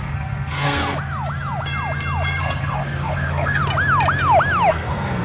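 Emergency siren wailing in quick repeated falling sweeps, about two a second and speeding up, over a steady low drone, stopping about four and a half seconds in. A sudden whoosh comes about half a second in, and a thin high steady tone runs alongside the siren.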